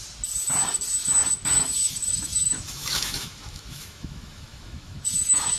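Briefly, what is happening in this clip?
Roll-to-roll laser die-cutting machine running.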